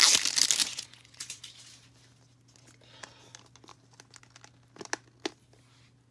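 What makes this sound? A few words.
plastic wrap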